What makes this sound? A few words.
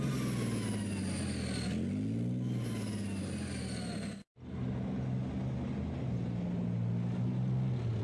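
tank engine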